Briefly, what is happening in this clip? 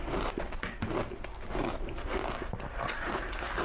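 Blender-shaved ice with milk powder being bitten off a spoon and chewed: dense, rapid crunching and crackling.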